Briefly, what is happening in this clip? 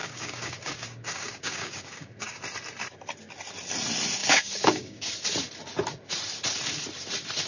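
Aluminium foil crinkling and tearing as it is pulled from the roll and crimped over baking dishes, with knocks from handling the dishes.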